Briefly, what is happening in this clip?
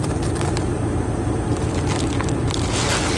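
Rabbit tugging at and chewing fresh leaves on a branch.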